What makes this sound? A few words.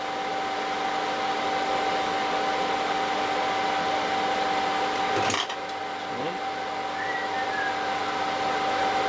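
fume extractor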